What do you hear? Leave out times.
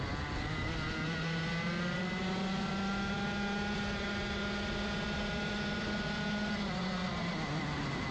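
Rotax 125 cc single-cylinder two-stroke kart engine running hard.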